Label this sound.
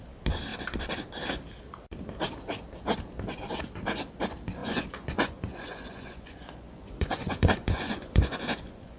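pen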